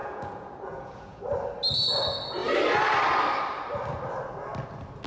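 Basketball bouncing on a gym floor, several sharp bounces, with players yelling, loudest about three seconds in. A brief, steady, high-pitched squeal sounds about two seconds in.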